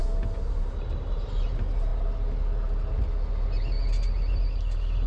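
Semi truck's diesel engine running with a steady low rumble.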